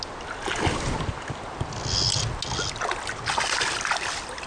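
Water splashing as a hooked wild brown trout thrashes at the surface while being played on a fly rod: a run of irregular splashes, the sharpest one near the end.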